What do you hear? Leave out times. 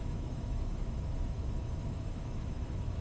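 Road train driving on an unsealed gravel road: a steady low rumble of engine and tyres.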